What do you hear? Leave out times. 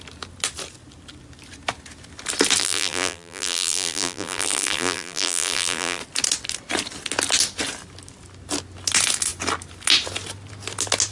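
Thick, glossy white slime being stretched, folded and squeezed by hand, giving irregular popping and crackling clicks, some bunched in quick runs with short lulls between.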